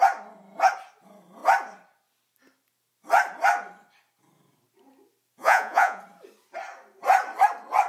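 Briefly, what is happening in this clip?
Dachshund barking over and over: short barks in quick bursts of two to five, with brief pauses between the bursts.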